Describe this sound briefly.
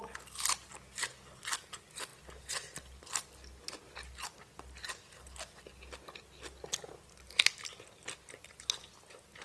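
A person chewing and crunching raw leafy greens and spicy papaya salad.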